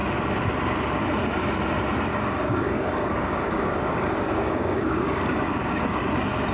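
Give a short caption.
Diesel tractor engine running steadily as the tractor pulls a loaded trolley along a road, a loud, unbroken din of engine and road noise.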